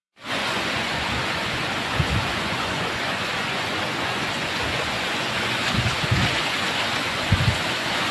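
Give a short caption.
Steady hiss of typhoon rain and wind.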